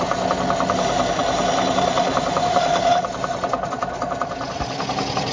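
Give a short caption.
Metal lathe running while a threading tool cuts a thread in a spinning steel part: a steady machine hum with a fast, even clatter.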